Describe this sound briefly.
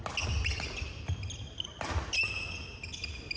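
Badminton rally.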